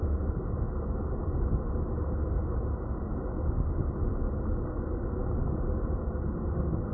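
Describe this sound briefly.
Small sea waves washing up over a sandy beach: a steady noisy wash of surf.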